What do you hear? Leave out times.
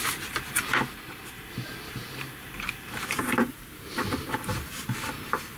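Handling noises of a plastic bottle cap and clear plastic tubing being worked with a hand tool: irregular sharp clicks, taps and short scrapes.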